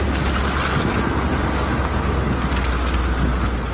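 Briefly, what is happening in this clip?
Off-road vehicle driving over a rough dirt track: a steady low rumble of engine and tyres, with scattered knocks and rattles from the bumps.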